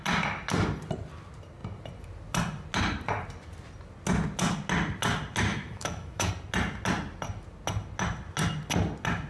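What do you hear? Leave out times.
Forged SIBIN axe taking quick, light chops down the sides of an upright stained-oak blank, shaving it into a furniture pin.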